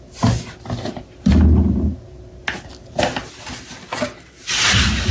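Laundry being grabbed and moved by hand inside the drum of a front-loading washing machine: several soft thumps and rustles of fabric, the loudest a low thump about one and a half seconds in and a longer rustle near the end.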